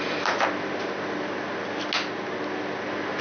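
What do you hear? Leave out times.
Sharp clicks and snaps of a two-piece Capdase Alumor metal hard case being pried off and pressed onto a BlackBerry Torch 9800. There are about eight distinct clicks at uneven intervals, with faint handling in between.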